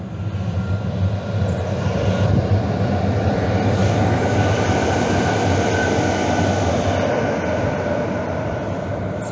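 Calgary CTrain light-rail train passing close by. Its rolling rumble swells over a couple of seconds, holds, then slowly fades, with a thin high whine running above it.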